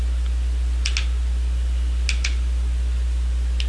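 Button on a remote control pressed three times, roughly a second and a bit apart, each press a sharp double click. A steady low electrical hum runs underneath.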